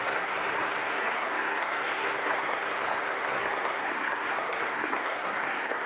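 Audience applauding, a dense steady clapping that begins to ease just at the end.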